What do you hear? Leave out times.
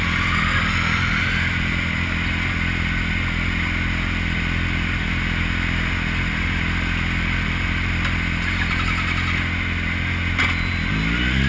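Motor vehicle engine running steadily.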